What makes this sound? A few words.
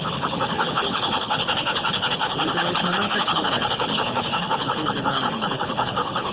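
dog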